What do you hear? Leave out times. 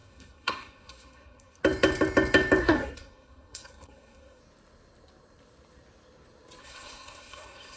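Wooden spoon stirring rice and red lentils in a tomato base in a pot, in short scraping strokes.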